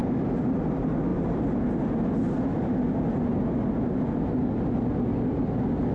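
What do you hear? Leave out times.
Vintage 1930s New York subway train running, heard from inside the car: a loud, steady rumble of wheels on the rails and running gear, with a steady low hum.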